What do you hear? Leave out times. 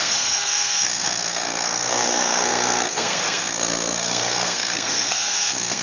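Corded electric demolition hammer chiselling plaster and brick off a wall, hammering steadily.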